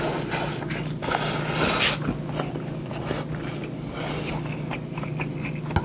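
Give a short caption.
A person chewing a mouthful of tuna-mayo rice ball.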